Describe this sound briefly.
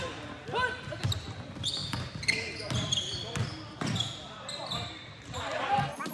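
Live basketball game in a large, echoing gym: a ball bouncing on a hardwood court, short high sneaker squeaks and players' indistinct shouts.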